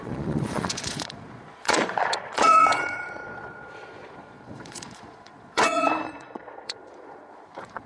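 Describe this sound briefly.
Sig P6 (P225) 9mm pistol fired in a few slow, spaced shots, about four in all.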